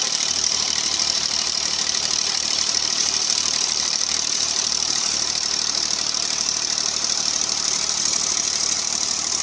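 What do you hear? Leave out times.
Old tractor's diesel engine, bonnet off, running steadily with an even low beat.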